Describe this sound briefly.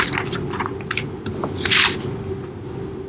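Light clicks and rustling from a plastic anatomical skull model being handled and turned in the hands, over a steady low hum.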